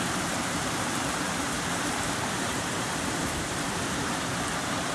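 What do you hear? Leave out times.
Heavy rain falling steadily, an even hiss of downpour.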